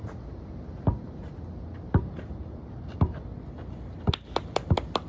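Basketball bouncing on hard ground: slow dribbles about once a second, then a quicker run of about eight sharper bounces in the second half.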